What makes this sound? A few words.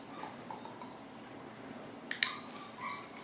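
dog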